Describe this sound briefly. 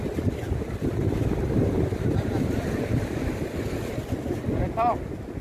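Wind buffeting the microphone over the steady wash of sea waves on rocks, with faint voices now and then.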